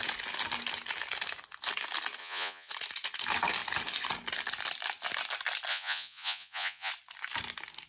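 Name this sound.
plastic wrapper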